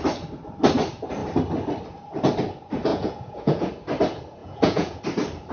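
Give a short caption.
London Underground 1995 Stock train running along the track, heard from inside the carriage.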